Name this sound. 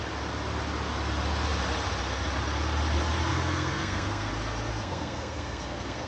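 vehicle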